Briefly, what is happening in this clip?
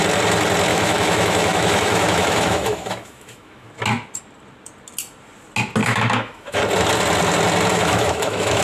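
Compact electric sewing machine stitching lace trim onto fabric. It runs in spurts: a short run, several brief bursts.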